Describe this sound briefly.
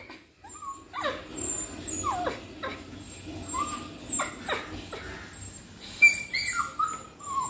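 A puppy whining and whimpering in many short, high-pitched cries while begging for a treat.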